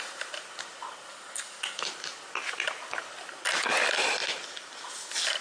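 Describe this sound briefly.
Soft, irregular scratching and clicking of fingers working over a wooden floor.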